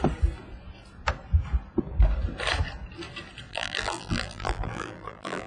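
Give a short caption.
Foil baseball-card pack wrapper crinkling and tearing open, with the cards inside handled and shuffled.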